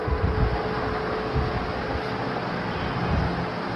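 Steady background hiss and hum with a faint steady tone running through it and irregular low rumbles.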